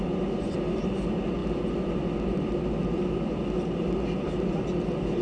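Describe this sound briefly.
Cabin noise of an Airbus A319 taxiing: its jet engines running at low taxi thrust, a steady rushing hum with a thin steady whine, heard from a window seat over the wing.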